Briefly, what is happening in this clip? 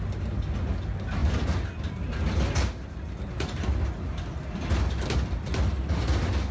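Road traffic noise: a steady low rumble of vehicles.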